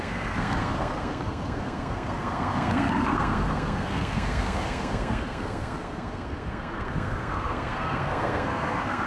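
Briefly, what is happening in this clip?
Road traffic: cars passing one at a time on the coastal road beside the path, each swelling and fading.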